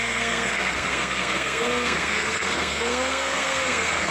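Electric countertop blender running, its motor whirring steadily as it churns a white liquid, with a few slight swells and dips in pitch as the contents move.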